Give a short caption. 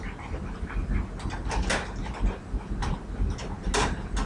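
Wire dog crate rattling and clinking in scattered sharp metal clicks.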